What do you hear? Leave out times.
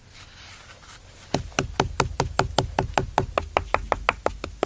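Hand-held stone pestle pounding acorns to meal in a mortar hole in granite bedrock.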